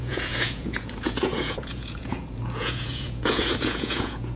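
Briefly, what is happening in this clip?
Close-up eating sounds of a man chewing and smacking on roast chicken, in several short bursts, over a low steady hum.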